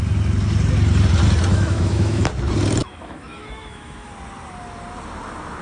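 Fireworks display: a heavy low rumble rolling on after shell bursts, with one sharp crack about two and a half seconds in. Around halfway the sound drops suddenly to a quieter background with faint wavering whistles while a shell climbs.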